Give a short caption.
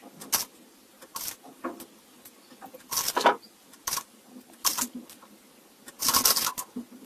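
Small plastic Perler beads rattling and clicking as fingers pick through them in a plastic jar and set them onto a plastic pegboard.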